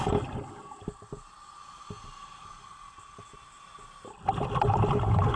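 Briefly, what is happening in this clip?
A diver breathing underwater through a regulator fed by a surface air hose.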